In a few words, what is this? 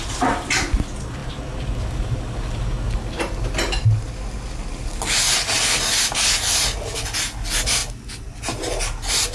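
spoon stirring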